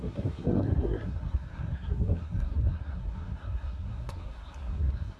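Gusty wind buffeting the microphone with an uneven low rumble. Waterbirds call faintly several times, mostly in the first half.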